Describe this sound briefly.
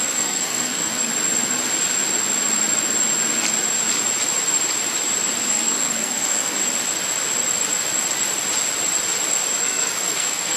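Insects calling steadily: one continuous high-pitched tone over an even hiss.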